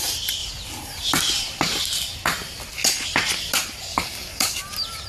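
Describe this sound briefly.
Meat being chopped on a wooden stump block with a heavy blade.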